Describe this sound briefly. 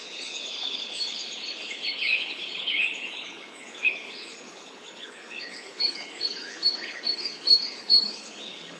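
Small birds chirping and singing, with many short high calls repeating one after another, over a steady background hiss.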